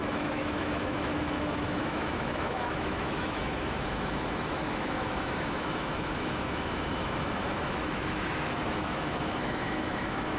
vancouver, waterfront road, can in the wind at harbour site
while waiting on the leaving signal of the sea bus - wind plays with a coke can pushing it down the steps of a stairway.
soundmap international
social ambiences/ listen to the people - in & outdoor nearfield recordings